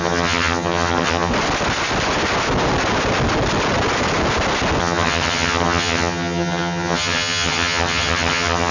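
Express train coach running at speed, heard from beside the coach: a steady rush of wind on the microphone mixed with the rapid, irregular clatter of wheels over the rails. A brief louder swell comes about six and a half seconds in.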